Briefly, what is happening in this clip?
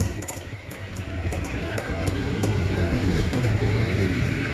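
Passenger train hauled by an electric locomotive passing close by, its PKP Intercity coaches rolling over the track. A rapid run of sharp clicks comes first.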